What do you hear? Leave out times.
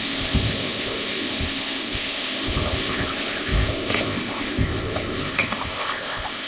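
Meat and chopped tomatoes sizzling as they fry in a pot, stirred with a wooden spoon.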